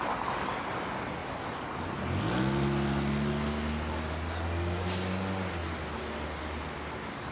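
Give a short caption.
Street traffic, with a motor vehicle's engine accelerating.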